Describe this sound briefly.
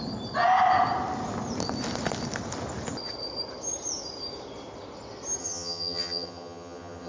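Muntjac deer barking.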